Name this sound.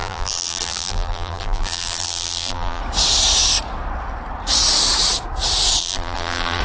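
spray paint can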